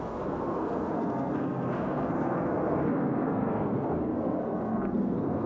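Jet noise of an F-22 Raptor's two Pratt & Whitney F119 afterburning turbofans as it flies a display pass. It grows louder over the first second or so, then holds as a loud, steady roar.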